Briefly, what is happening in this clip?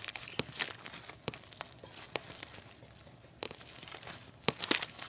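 Hands kneading and squishing white slime.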